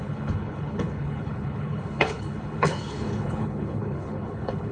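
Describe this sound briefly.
A spoon clinking against the pan as pizza topping is scooped out.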